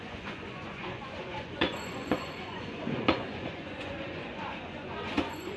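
Butcher's cleaver chopping beef on a wooden tree-stump block: three loud chops spaced roughly one and a half to two seconds apart, with a couple of lighter knocks between them.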